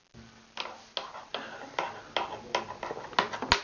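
Irregular sharp taps and clacks on a wooden high-chair tray as a baby bangs at it, about two or three a second, with the loudest knock near the end.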